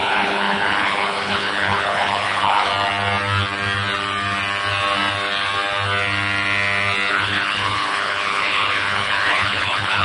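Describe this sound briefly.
Ultrasonic cleaner bath running, a steady loud buzz with a hiss over it, as it sonicates carbon nanotubes dispersed in epoxy resin.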